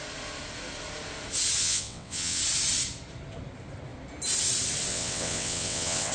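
Three bursts of loud hissing, like compressed air or steam being released, the last and longest near the end, over a steady low factory hum.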